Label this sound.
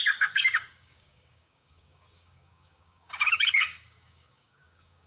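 bulbul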